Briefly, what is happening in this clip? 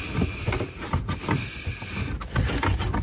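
Plastic wiring-harness connector and loom being handled and pushed at the back of an ignition switch: irregular small clicks, knocks and rustles as the plug is worked at an angle without seating.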